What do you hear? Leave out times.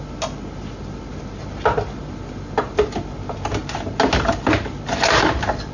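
Scattered plastic clicks and knocks as a food processor's bowl and parts are handled and fitted into place.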